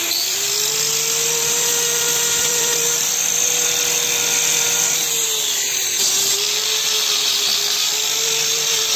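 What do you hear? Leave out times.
Electric angle grinder running against a cow's hoof, grinding down the horn of the sole.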